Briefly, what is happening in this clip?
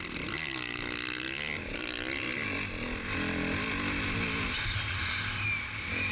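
KTM 450 EXC's single-cylinder four-stroke engine, heard from a camera on the bike as it is ridden, its revs rising and falling with the throttle, with wind noise on the microphone.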